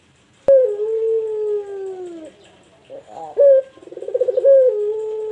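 Barbary dove (puter pelung) cooing: about half a second in, a long drawn-out coo that slides slowly down in pitch. Near the middle come a few short notes and a fast rolling trill, and then a second long falling coo near the end.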